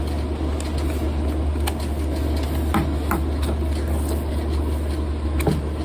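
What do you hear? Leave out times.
Handling noises from a 12 V air compressor being turned over and set down: soft rustling and light clicks.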